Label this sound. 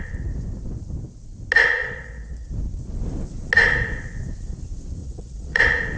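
ping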